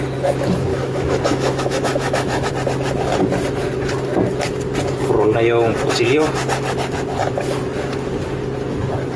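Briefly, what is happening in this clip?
A small knife cutting and scraping a groove into a large foam buoy, a run of rubbing, rasping strokes over a steady low hum.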